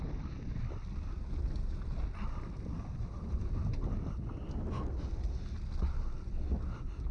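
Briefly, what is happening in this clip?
Wind rushing over the microphone of a camera riding along on a fast downhill mountain-bike descent. Under it runs a steady low rumble with frequent knocks and clatter from the bike on rough ground.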